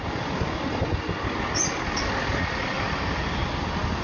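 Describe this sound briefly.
East Midlands Trains diesel multiple unit passing slowly at close range.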